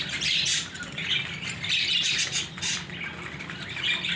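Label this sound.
bird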